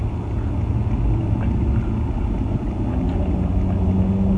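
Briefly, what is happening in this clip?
Steady low rumble of road traffic heard from inside a parked car.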